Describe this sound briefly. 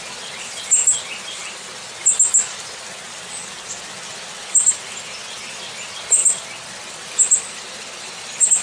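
Northern cardinal fledgling calling.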